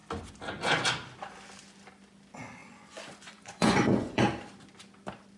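Metal clanks and scraping as a Chevy C10 upper control arm is worked off its frame mounting studs, with a few sharp knocks and the loudest clank about four seconds in.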